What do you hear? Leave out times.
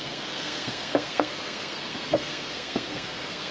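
Wind buffeting the microphone, with scattered clicks from the camera being handled.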